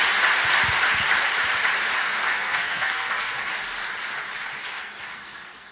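Audience applause, fading out steadily.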